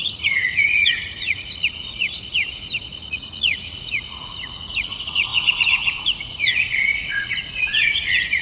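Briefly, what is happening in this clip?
Nature recording of many birds chirping in short, quick downward-sliding calls over a steady insect drone of crickets.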